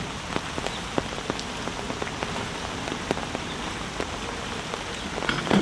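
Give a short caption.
Heavy rain falling steadily.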